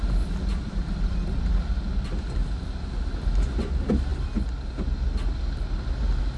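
A Jeep driving slowly on an off-road trail: a steady low engine and drivetrain rumble, with a few faint clicks and knocks.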